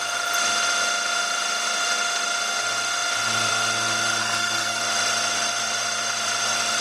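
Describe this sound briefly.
Milling machine spindle turning a 6 mm carbide end mill at 1000 rpm, side-cutting a steel bar: a steady whine of even tones over cutting noise. The vibration in the cut is put down by the machinist to the work sticking too far out of the vise.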